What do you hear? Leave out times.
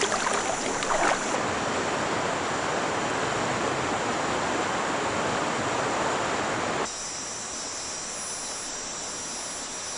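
Shallow rainforest river running over rocks, a steady rush of water that shifts abruptly several times in level and tone.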